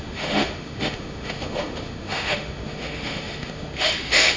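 Aerosol can of mass airflow sensor cleaner sprayed onto a rear brake disc in several short hissing bursts, the strongest pair near the end, degreasing the disc surface.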